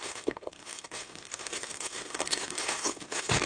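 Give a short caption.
Plastic packaging crinkling and rustling as clothing in plastic bags is unpacked from a parcel.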